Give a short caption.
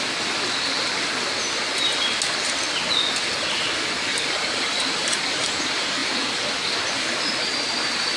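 Steady rushing outdoor background noise, with small birds chirping briefly at several points and a few sharp clicks or taps.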